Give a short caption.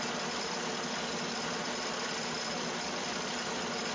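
12-inch Atlas/Craftsman lathe running steadily under power longitudinal feed while a round-nose tool turns a taper on 3/4-inch aluminum bar. A steady mechanical whine of several tones over a noisy hum.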